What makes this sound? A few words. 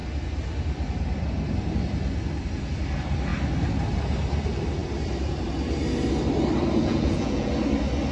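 jet airliner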